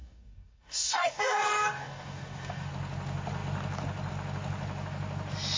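A car horn honks once, about a second in, for roughly half a second, right after a brief sharp sound that drops in pitch. After it, a vehicle engine idles steadily.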